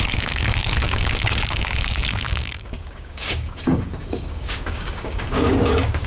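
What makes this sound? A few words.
rain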